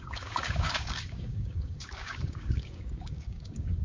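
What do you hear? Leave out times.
Muddy shallow water splashing and sloshing in irregular bursts as a person wades and gropes through a flooded rice-paddy mud by hand.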